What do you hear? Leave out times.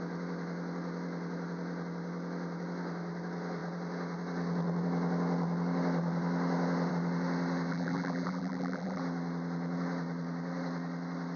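Ferrari 458 Challenge's V8 engine idling steadily, heard in the open cockpit.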